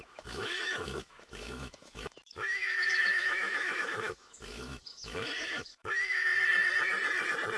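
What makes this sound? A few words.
horse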